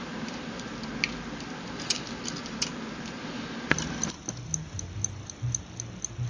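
Small metal clock parts clicking and clinking as they are handled. After a cut about four seconds in, a clock movement ticking evenly at about four ticks a second, with dull low knocks from handling.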